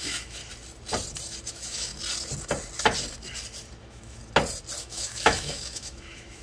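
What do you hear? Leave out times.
Hand wire brush scrubbing rusty metal.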